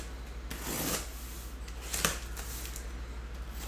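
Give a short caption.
Cardboard shipping case of trading-card boxes being cut and torn open: a series of short scraping, tearing and rustling sounds of cardboard and packing tape.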